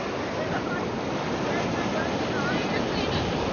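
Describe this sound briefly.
Steady rush of a fast-flowing river channel, its current rippling and lapping at the sand edge, with some wind on the microphone.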